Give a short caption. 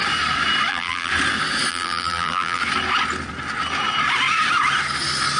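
Small electric motors and geartrains of radio-controlled scale off-road trucks, an Axial Yeti among them, whining with wavering pitch as they crawl up a dirt slope.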